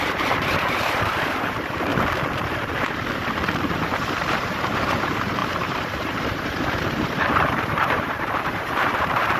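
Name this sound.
wind noise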